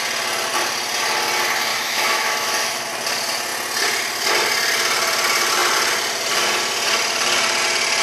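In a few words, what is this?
scroll saw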